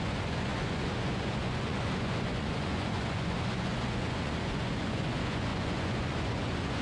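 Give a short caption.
Steady wind rush on the outside-mounted camera, with the low drone of a Grumman Tiger's engine and propeller in level flight underneath.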